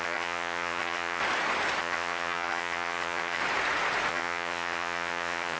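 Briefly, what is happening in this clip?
Large concert-hall audience applauding.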